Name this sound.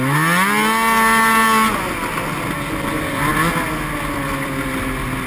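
snowmobile engine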